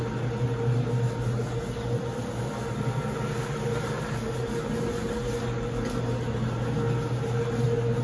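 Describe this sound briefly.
Single-disc rotary floor machine running steadily, its brush scrubbing shampoo through a wet shag rug: a constant motor hum with a low drone under it.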